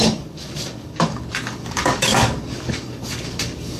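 Kitchen dishes and utensils clattering on a countertop: a series of sharp knocks and clinks, the loudest about a quarter second in and a quick cluster around two seconds.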